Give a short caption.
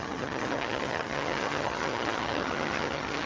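Hidromek backhoe loader's diesel engine running as the machine works its front bucket through soil and rock, with the engine pitch rising and falling now and then under changing load.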